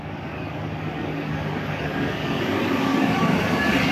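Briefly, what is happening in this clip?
Suzhou Higer KLQ6118H coach passing close by.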